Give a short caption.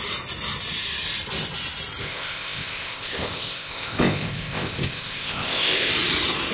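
Gas welding torch flame hissing steadily as it heats the bent rim of an alloy wheel for repair.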